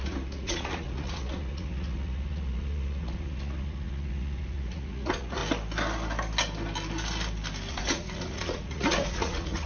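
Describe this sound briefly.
Kubota mini excavator's diesel engine running steadily while its steel bucket presses and drags over broken porcelain toilet pieces.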